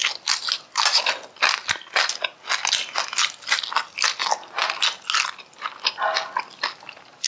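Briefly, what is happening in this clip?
Close-miked eating of crispy fried rat meat: a dense, continuous run of crisp crunches and cracks as the pieces are bitten and chewed, with short pauses.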